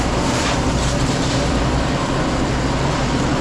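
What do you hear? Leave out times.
Commercial pizza kitchen during service: a steady low hum of running kitchen equipment, with intermittent brief handling noises of pizza prep.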